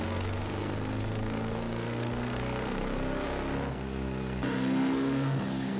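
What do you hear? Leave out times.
Ural Wolf motorcycle's modified air-cooled flat-twin engine revving hard under load on a chassis dynamometer, the rear wheel driving the roller, with the engine note rising and falling.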